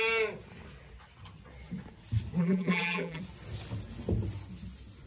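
A goat bleating twice, each call about a second long with a wavering pitch, and a light knock about four seconds in.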